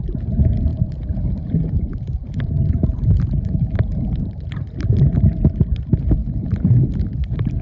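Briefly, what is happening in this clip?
Muffled underwater noise from a camera held below the surface: a loud low rumble of water moving against the mic in uneven surges, with scattered faint clicks and a faint steady hum.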